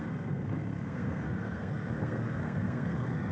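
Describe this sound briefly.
Motorcycle engine running steadily while riding.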